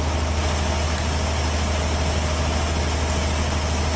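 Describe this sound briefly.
A sawmill's engine running steadily with a low hum, with a few faint taps from a hammer.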